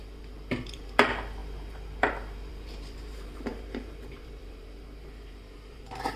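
Stainless steel bowls and a spoon clinking: a handful of separate sharp clinks, loudest about a second in and twice near the end, over a steady low hum.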